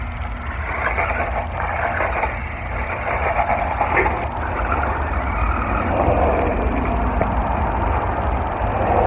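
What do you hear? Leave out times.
Toy RC car driving on gravel, its motor and wheels giving an uneven noise that rises and falls over a steady low rumble.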